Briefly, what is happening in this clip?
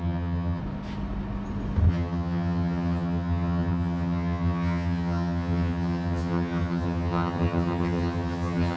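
Train station ambience: a dense low rumble with a murmur of people in the concourse.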